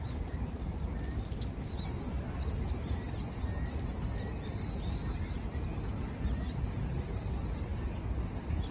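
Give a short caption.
Outdoor ambience.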